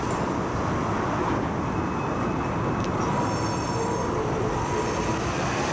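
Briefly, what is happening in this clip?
Freight train of tank cars rolling slowly past, its wheel flanges squealing in several high steady tones over the rumble of the wheels.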